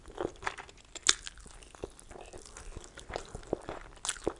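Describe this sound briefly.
Close-miked eating sounds: chewing and biting into masala chicken and fried rice eaten by hand, with many small irregular clicks and crunches.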